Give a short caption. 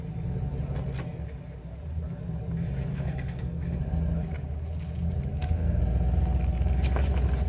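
Lifted Jeep's engine working under load as it crawls up a rock ledge.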